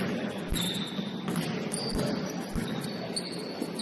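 A basketball bouncing on a court floor about five times, irregularly spaced. Short high-pitched sneaker squeaks come and go between the bounces.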